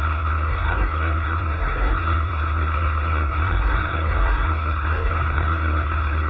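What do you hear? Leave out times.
Dirt bike engine idling steadily close to the microphone.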